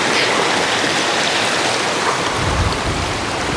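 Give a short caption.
Mountain stream rushing over rocks, a steady hiss of running water, with a few brief low bumps on the microphone.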